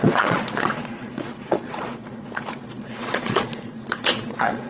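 Handling noise from a backpack compression strap being worked over a rifle: scattered soft clicks and rustles of webbing and buckle against the pack and gun.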